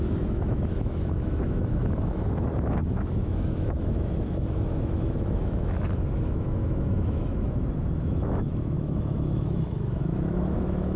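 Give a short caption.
ATV engine running steadily under way, its pitch holding nearly constant with small rises and dips.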